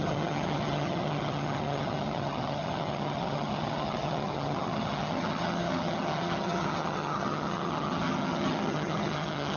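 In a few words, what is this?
dump truck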